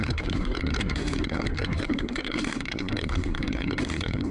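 Riding noise of a Trek 3700 mountain bike picked up by an action camera mounted on the rider: wind buffeting the microphone, a steady hum from the tyres and road, and dense rapid rattling over the road surface.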